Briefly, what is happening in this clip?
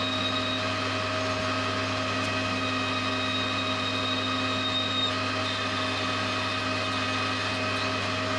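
Metal lathe running steadily as a turning tool cuts a round metal bar, a constant mechanical hum with a few brief high-pitched whistles now and then.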